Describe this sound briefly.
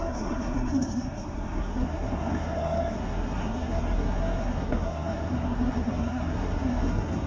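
Tractor driving while towing a loaded silage dump trailer, heard from on the tractor.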